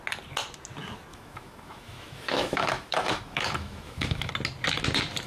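Lipstick tube and cap handled on a tabletop: irregular light clicks and taps, a couple early on and a denser run from about two seconds in until near the end.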